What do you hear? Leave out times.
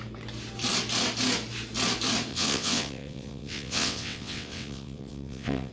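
Hands kneading and stretching cloud slime made of white glue and instant snow.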